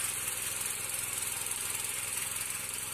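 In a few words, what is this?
power tiller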